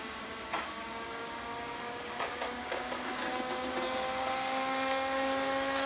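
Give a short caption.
Feller buncher working its saw head into standing trees.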